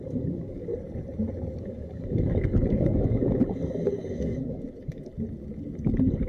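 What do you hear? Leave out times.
Scuba diver breathing through a regulator underwater.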